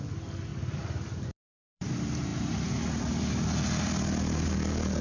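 A steady engine drone; the sound cuts out completely for about half a second and comes back a little louder.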